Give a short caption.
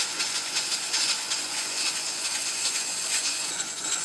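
Leaf-spring steel axe head being ground on a powered grinding wheel.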